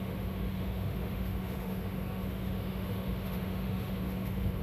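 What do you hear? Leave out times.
Airliner cabin noise while taxiing: a steady low rumble with a constant drone from the engines and cabin air.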